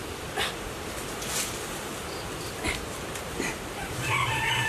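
Bare hands and feet gripping and scraping against a coconut palm trunk during a climb, giving short sharp knocks about once a second. A short animal call, in the manner of a rooster crowing, comes near the end.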